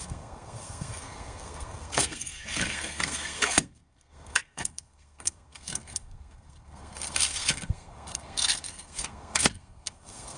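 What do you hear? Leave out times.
Fold-down camper ladder being folded and unfolded by hand: its plastic step treads and metal rail clack and rattle in a run of sharp, irregular clicks, over a low steady rumble.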